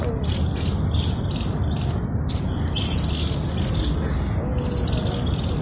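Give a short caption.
Small birds chirping and twittering continuously in irregular short calls, over a steady outdoor background hum.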